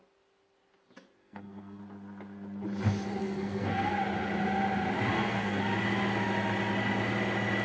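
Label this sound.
kitchen robot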